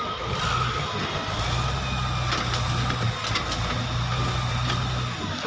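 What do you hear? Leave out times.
Caterpillar 966C wheel loader's diesel engine running as the machine works its log grapple, with a wavering higher whine over the engine and a few sharp knocks.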